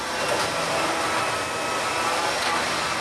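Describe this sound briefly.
Steady indoor background noise, a hum with a faint hiss.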